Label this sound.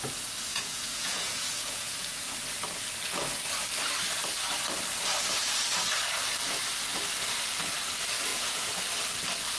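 frying pan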